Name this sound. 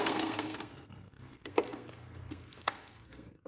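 sewing machine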